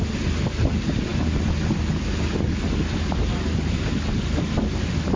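Small aluminium boat under way: a steady low engine rumble mixed with wind buffeting the microphone and water rushing along the hull.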